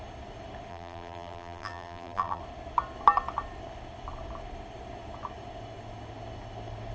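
A quick cluster of light clinks about one and a half to three and a half seconds in, over a steady hum.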